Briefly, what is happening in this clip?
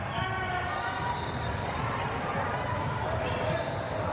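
Basketballs bouncing on a hardwood gym floor against the continuous chatter of many voices in a large, echoing gymnasium.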